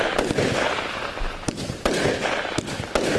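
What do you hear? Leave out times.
Zeus Fireworks 'Dubai Adventures' 209-shot Category 2 firework cake firing.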